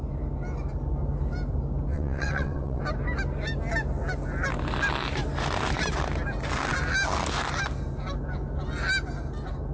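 A flock of geese honking, many short calls overlapping and busiest in the middle, over a steady low rumble.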